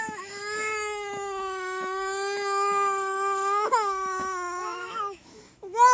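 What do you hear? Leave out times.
Infant crying in long drawn-out wails.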